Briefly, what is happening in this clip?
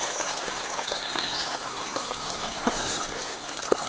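Small forest stream trickling between rocks, a steady wash of water, with birds chirping in short high phrases several times and a few sharp clicks.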